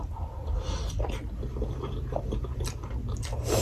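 Mouth sounds of people eating steamed mutton momos: chewing with scattered small clicks, and a slightly louder patch about three and a half seconds in.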